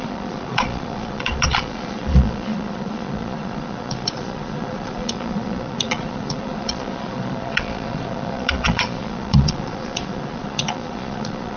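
Computer mouse and keyboard clicks: scattered sharp clicks, some singly and some in quick clusters, with a couple of dull thumps, over a faint steady hum.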